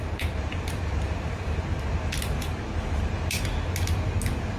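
Die-cast and plastic joints of a Soul of Chogokin Voltes V figure clicking as they are handled and folded into place: several short sharp clicks, the strongest about three and a half seconds in.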